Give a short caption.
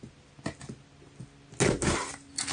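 Utility knife cutting along the packing-tape seam of a cardboard shipping box: irregular short scrapes and sharp clicks, with cardboard rustling under the hands.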